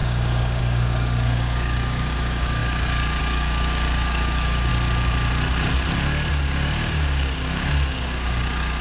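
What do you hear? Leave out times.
Denyo GE-550 portable generator's Robin engine running steadily under a light-bulb load after repair of a detached governor spring and an air leak that had made it hunt.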